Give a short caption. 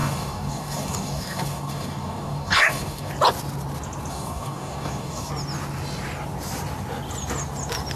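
A puppy giving three short, sharp play barks at a sheep.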